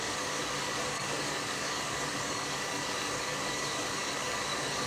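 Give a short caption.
Tilt-head stand mixer running steadily at high speed, its beater whipping butter and cold condensed milk into buttercream. A steady motor whir with a thin, high whine in it.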